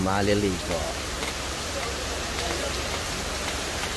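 Steady rain falling on concrete pavement and parked cars: an even hiss throughout.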